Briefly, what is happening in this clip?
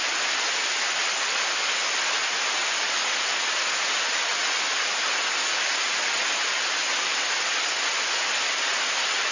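Staged-combustion liquid rocket engine firing steadily in a long-duration hot-fire test. The even, rushing noise of the exhaust holds at one level, with no change in pitch and no pops.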